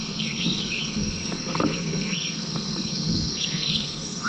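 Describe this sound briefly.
Songbirds singing, several voices overlapping.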